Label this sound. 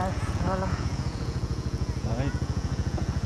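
motorcycle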